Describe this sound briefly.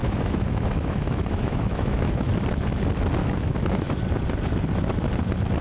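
Sport motorcycle at highway speed, about 140 km/h: a steady rush of wind on the microphone over the engine's drone.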